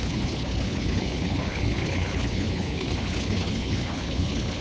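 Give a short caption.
Racing kart engines running flat out in a steady, unbroken drone.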